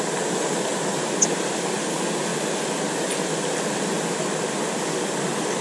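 Steady rush of a shallow, rocky river flowing over stones.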